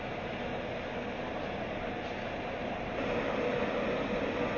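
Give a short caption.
Engines of heavy road-paving machinery, an asphalt paver and a dump truck, running steadily.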